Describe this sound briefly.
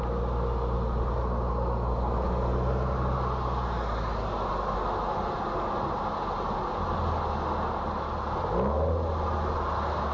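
Exhaust of a Toyota Alphard minivan with its center muffler replaced by a straight pipe, running loud and echoing in a road tunnel. The engine note climbs in pitch several times as the driver accelerates.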